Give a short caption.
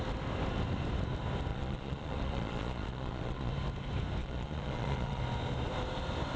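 Motorcycle engine running at road speed, its pitch slowly rising and falling with the throttle through the bends, over a steady rush of noise.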